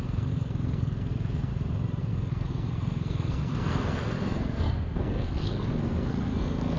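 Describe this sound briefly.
Small motorcycle engine running steadily at road speed, heard from the rider's seat together with road noise.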